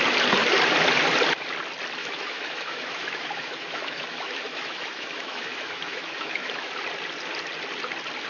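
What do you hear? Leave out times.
Shallow stream running over rocks and stones, a steady rush of water.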